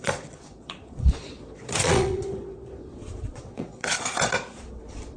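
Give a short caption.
Clicks and knocks of an oven door and a dish being handled as the pizza is put in to heat.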